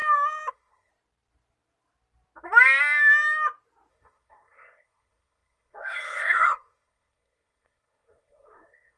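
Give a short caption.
Domestic cat meowing.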